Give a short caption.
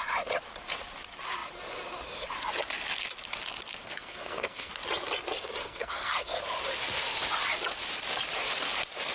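Close-up eating sounds of a person chewing grilled chicken wings: dense, irregular wet smacking, clicking and crunching.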